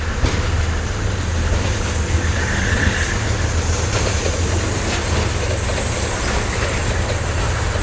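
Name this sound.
freight train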